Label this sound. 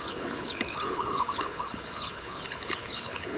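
bird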